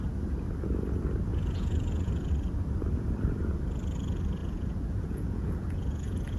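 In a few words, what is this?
cat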